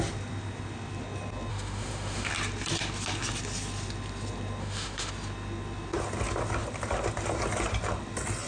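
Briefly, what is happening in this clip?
A coated wire whisk beating a liquid batter in a stainless-steel bowl.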